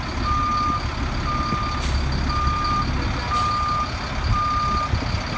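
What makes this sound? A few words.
truck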